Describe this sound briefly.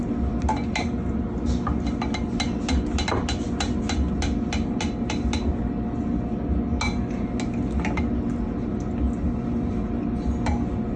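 Spoons clinking and scraping against a ceramic bowl and a pie dish as apple pie filling is scooped into the crust.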